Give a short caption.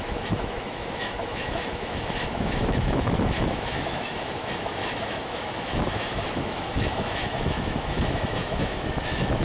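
Electric commuter trains running through Tokyo Station, heard from high above the tracks as a steady rumble.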